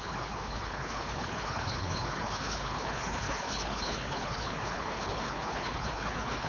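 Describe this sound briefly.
Lakeshore outdoor ambience.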